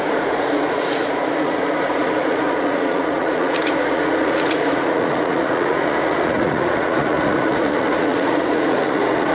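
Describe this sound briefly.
OSE class 220 diesel-electric locomotive hauling a passenger train in on the station track, its steady engine hum slowly growing louder as it approaches, with a few faint clicks.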